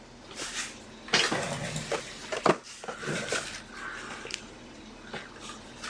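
Cardboard trading-card boxes being handled and set on a shelf: rustling slides and several knocks, the sharpest about two and a half seconds in.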